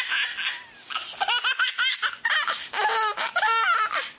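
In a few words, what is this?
baby laughter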